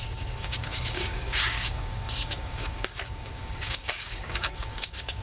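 Paper pages of a thick coloring book rustling and scraping under the hands as they are handled and turned, in several short bursts.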